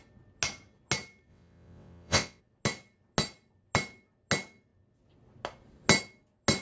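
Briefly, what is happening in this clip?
A hammer striking an aluminium cup driver to drive a tapered pin into a 6-71 supercharger rotor, with sharp, ringing metallic blows. There are three blows.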